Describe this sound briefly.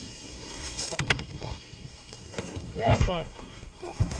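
A skier's wordless grunts and groans just after a fall in deep snow.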